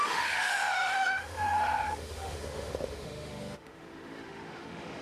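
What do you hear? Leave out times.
Tyres squealing in high, wavering tones as a cammed HSV VE Maloo V8 ute slides through a corner, its engine running underneath.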